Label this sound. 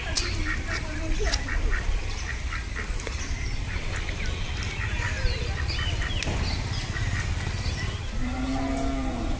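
bird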